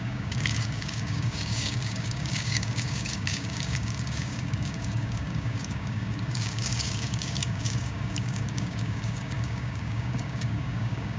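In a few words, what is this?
aluminium foil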